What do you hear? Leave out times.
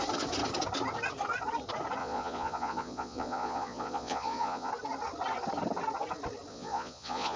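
Kitchen clatter of rotis being rolled out: a rolling pin clicking and knocking on a board, with other small utensil knocks.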